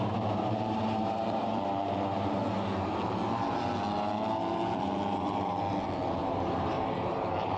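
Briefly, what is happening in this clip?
Several racing motorcycle engines running hard around the circuit at once, a loud continuous engine sound whose pitch keeps rising and falling with acceleration and gear changes.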